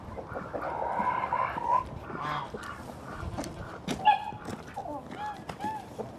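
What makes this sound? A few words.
poultry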